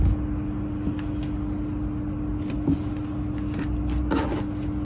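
A sashiko-stitched dishcloth being handled and folded on a wooden tabletop. There are dull bumps just at the start and two light taps, about two and a half and four seconds in.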